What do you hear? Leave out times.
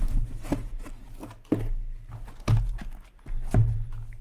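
Packing tape and cardboard being slit and torn open with a box cutter, with boxes being handled and plastic wrapping crinkling, and scattered sharp knocks.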